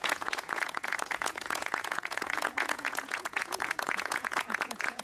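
A small group of people clapping in applause: many separate hand claps in a steady, unbroken run.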